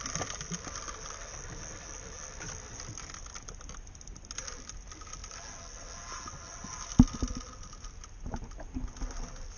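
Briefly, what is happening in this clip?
Spinning reel ticking and whirring under load while a large wels catfish is played on a hard-bent rod.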